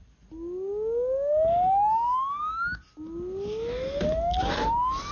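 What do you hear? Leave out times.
A Samsung Galaxy A Quantum phone playing its built-in hardware-test tone, probably the earpiece (receiver) test.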